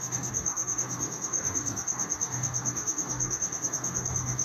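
A cricket chirping steadily: a fast, even pulsing of one high note, with a faint low hum beneath.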